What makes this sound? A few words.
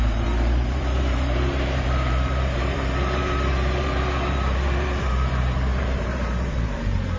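backhoe loader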